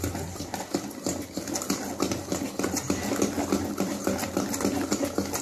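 Wire whisk beating cake batter in a stainless steel bowl, its wires clicking and scraping against the bowl in a quick, uneven run of clicks.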